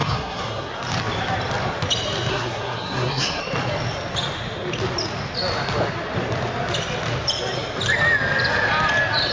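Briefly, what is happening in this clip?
Basketball game in a gymnasium: a basketball bouncing on the hardwood floor and sneakers giving short high squeaks, over players' shouts and chatter echoing in the hall.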